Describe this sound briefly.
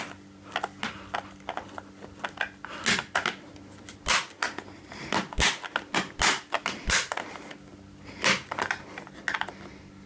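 Plastic coin-tube lids in a silver-coin monster box being pressed and worked by hand: sharp clicks and snaps at irregular intervals, some loud and some faint.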